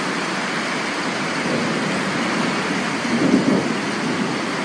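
Steady hiss of rain, with a brief low rumble about three and a half seconds in.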